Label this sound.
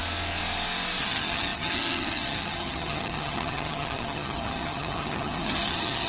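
race car engine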